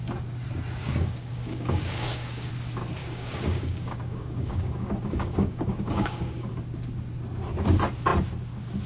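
Corrugated plastic drain hose being twisted and pushed onto a sink drain tailpiece by hand: faint, irregular plastic rustling and scraping with small knocks, and a few sharper clicks near the end, over a faint steady hum.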